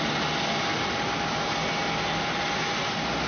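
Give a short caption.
Jet engine noise from a landing Airbus A380, a steady, loud rush with faint steady tones.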